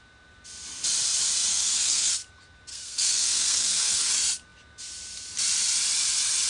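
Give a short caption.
Airbrush spraying red Spectraflame paint onto a Hot Wheels Redline die-cast casting, applying a filler coat.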